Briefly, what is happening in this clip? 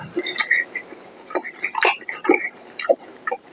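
A person chewing a mouthful of ground pork mac and cheese burger sandwich, mouth closed: soft, scattered mouth clicks at irregular intervals.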